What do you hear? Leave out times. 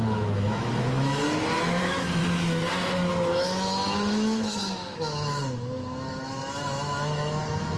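Suzuki Swift slalom car's four-cylinder engine revving hard as it pulls away, the pitch climbing and falling with each gear change. After a cut it is heard faint and far off.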